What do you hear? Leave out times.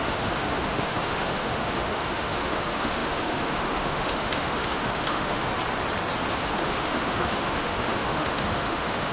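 Steady pouring rain: an even hiss of rainfall with scattered sharper drop ticks.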